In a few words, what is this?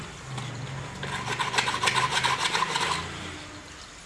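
shoe scrubbing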